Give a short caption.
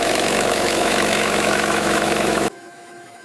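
Vibratory tumbler running with a loud, steady, even hum, its bowl full of black polishing media for cleaning small rusty bolts and nuts.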